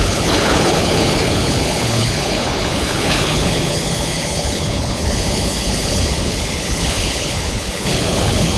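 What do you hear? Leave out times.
CNC grinding machine for UC bearing inner rings running: a steady mechanical rumble with hiss, and a few light knocks over it.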